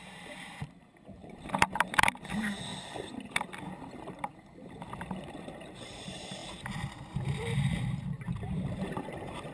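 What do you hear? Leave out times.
Underwater scuba breathing.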